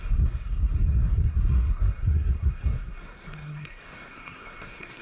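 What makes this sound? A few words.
stream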